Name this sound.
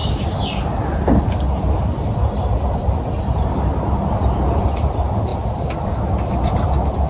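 bird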